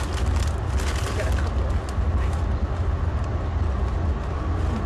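Steady heavy low rumble inside a moving passenger train car, with a chip bag crinkling now and then.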